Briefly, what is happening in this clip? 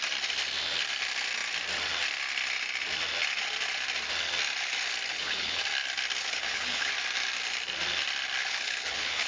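Working model wood chipper on an RC truck running as branches are fed into it.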